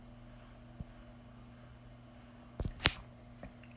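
Low steady hum with a faint click about a second in, then two sharper clicks close together near the three-second mark and a softer one just after.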